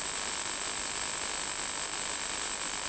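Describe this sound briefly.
Steady static hiss with a constant thin high-pitched whine on top, unchanging throughout: the empty audio channel of an analog 1.2 GHz FPV video receiver, carrying no sound from the plane.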